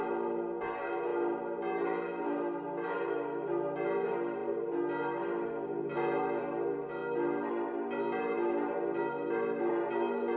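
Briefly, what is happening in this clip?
Four 1949 Weule hard-cast iron church bells, tuned d', f', g' and b-flat', swinging together in a partial peal, their strikes overlapping in a continuous, dense ringing. Their strike notes are noticeably out of line with one another, a badly distorted strike-tone line typical of these ageing iron bells.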